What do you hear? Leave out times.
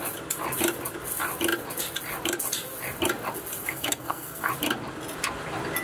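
Repeated metallic clanks and knocks in quick, uneven succession, from a power press punching holes in a steel muffler tube.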